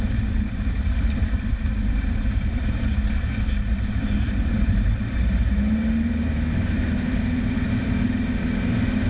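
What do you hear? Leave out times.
Cessna 152's four-cylinder Lycoming O-235 engine and propeller running steadily, heard from inside the cockpit.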